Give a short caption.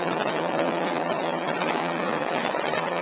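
Fire department rescue helicopter hovering low and close, its rotor and turbine engines making a loud, steady noise.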